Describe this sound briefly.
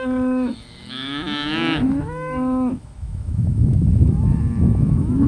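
Calf bawling: several long, pitched moos that rise and fall, repeated through the clip.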